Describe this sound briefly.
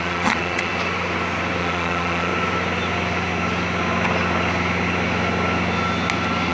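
Aérospatiale Gazelle helicopter in low flight, its Turbomeca Astazou turbine and rotor making a steady hum with a thin, steady high whine.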